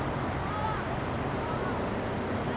Meramec River, Sullivan, Missouri, USA - Meramec River Jon Boat
It is to be expected that if you float an Ozark stream in the summer on the weekend you will have no peace. Sunday is family day on the rivers and things are a bit tamer. In this recording you can hear a jon boat slow down for a family with small children strewn across the river on giant inflatable pool toy animals. It then speeds up passing me though I have knowingly stopped my packraft on a sandbar. This is all followed by a pickup truck overtaking a car on the two lane highway above the river. Note shouts of appreciation for the boat’s wake and the aggressive driving.
Missouri, United States, 21 August 2022, 11:40